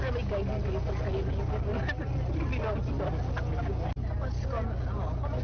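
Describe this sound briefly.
Steady low drone of a bus engine heard inside the passenger cabin, with voices talking over it.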